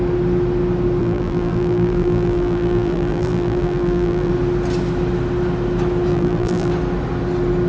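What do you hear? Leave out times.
Steady hum of a ro-ro ferry's engines and machinery running at berth: one constant droning tone over a low rumble, unchanging throughout, with a few faint ticks.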